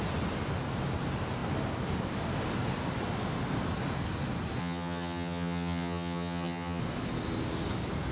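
Dense, steady outdoor street noise: traffic rumble and hiss with no distinct events.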